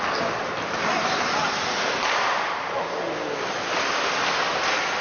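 Steady hiss of ice hockey skates carving and gliding on rink ice during play, with a faint murmur of voices under it.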